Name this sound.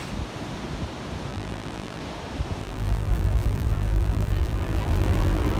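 vehicle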